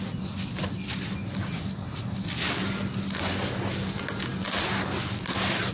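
Hands crumbling and rubbing dry cement-and-ash lumps and powder in a basin: gritty crunching and rustling, with a few sharp little cracks as lumps break, getting busier from about two and a half seconds in.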